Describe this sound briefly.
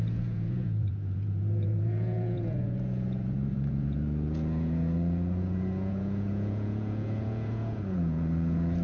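Car engine heard from inside the cabin while driving, accelerating with its pitch climbing steadily.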